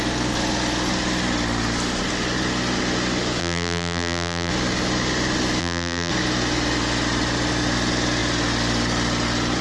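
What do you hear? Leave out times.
Case 235 compact tractor's engine running at a steady, unchanging speed while the tractor drives along.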